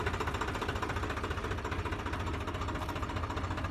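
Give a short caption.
Diesel tractor engine running steadily close by, with a fast knocking rattle.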